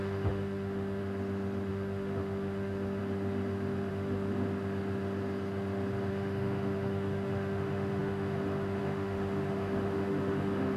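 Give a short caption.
Steady electrical mains hum made of several layered steady tones.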